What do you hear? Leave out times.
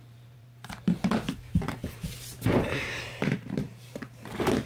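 Phones being handled on a wooden floor: a run of knocks, clicks and light clattering as handsets are picked up, moved and set down, in several short clusters with quiet gaps between.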